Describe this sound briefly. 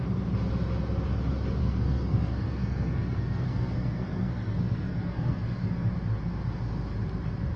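A car running, heard from inside the cabin: a steady low drone of engine and road noise.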